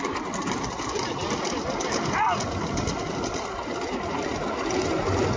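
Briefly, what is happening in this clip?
Bullock cart race heard up close: a steady rushing noise of carts rolling and bulls running.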